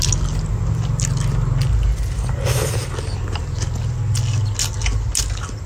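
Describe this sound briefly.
A person eating fried pig intestine: chewing and biting, with many short, sharp crunches scattered throughout.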